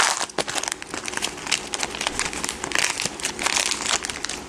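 Foil wrapper of a trading-card pack crinkling and tearing as it is ripped open and peeled back, in several short bursts that die away near the end.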